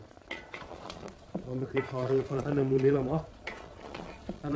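Meat frying and sizzling in a steaming wok as it is stirred, with a man's voice louder over it in stretches.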